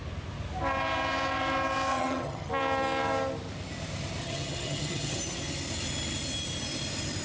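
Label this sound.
train horn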